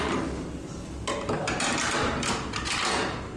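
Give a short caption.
A door shutting with a bang.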